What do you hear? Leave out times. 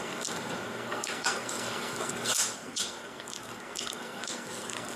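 Close-up eating of a seafood boil: wet chewing and lip-smacking with irregular sharp clicks and smacks.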